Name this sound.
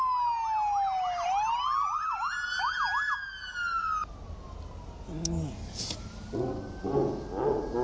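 siren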